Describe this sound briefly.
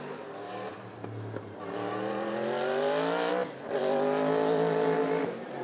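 Sauber Mercedes C11's twin-turbo V8 racing engine at full throttle, pitch climbing through the revs and breaking at each upshift.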